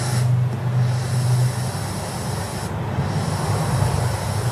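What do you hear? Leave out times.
MOS 6581R3 SID sound chip of a Commodore 64 playing SIDBench test sounds.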